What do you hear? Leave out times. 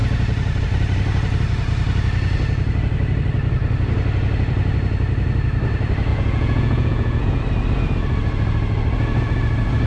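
Motorcycle engine running steadily at low speed in slow traffic, a continuous low rumble heard from the rider's seat.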